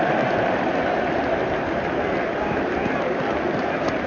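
Football stadium crowd: a steady mass of many voices and applause blending into one continuous noise.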